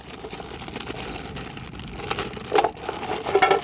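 Plastic bag crinkling as mussels in their shells are tipped out of it into an aluminium pot, with a run of sharp shell-on-metal clatters in the second half.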